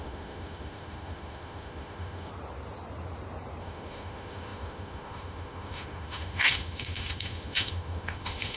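Crickets chirping in a faint, steady chorus, a high pulsing trill of about three chirps a second. About six seconds in, a few sharp clicks and scuffs break in, the two loudest about a second apart.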